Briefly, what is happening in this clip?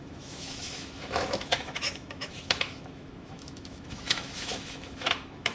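A ruler sliding and clicking on a painted barn quilt board, with the taps of a marker making tick marks.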